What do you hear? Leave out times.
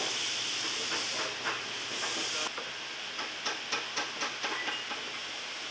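A glue brush working cement over leather.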